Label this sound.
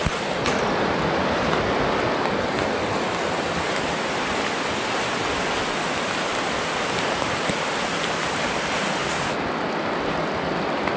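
stream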